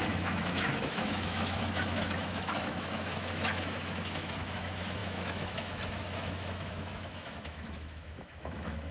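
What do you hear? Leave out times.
John Deere CT332 rubber-tracked skid steer's diesel engine running steadily under load as the machine drives and turns.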